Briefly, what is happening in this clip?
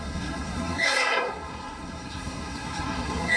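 Diesel freight locomotive sounding its air horn in the grade-crossing pattern, long, long, short, long, each blast a chord of several notes. Under the horn is the steady rumble of the locomotives and train.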